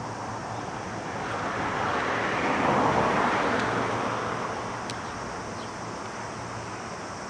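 Outdoor traffic ambience: a vehicle passing by, swelling smoothly to its loudest about two and a half seconds in and fading away, over a steady low hum.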